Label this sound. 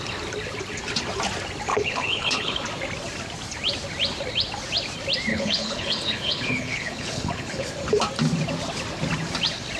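bird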